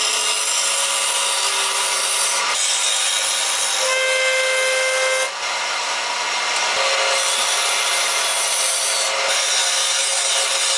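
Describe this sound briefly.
Turning tool cutting a spinning maple blank on a wood lathe: a continuous scraping, shaving sound, with short breaks as the tool comes off and back onto the wood.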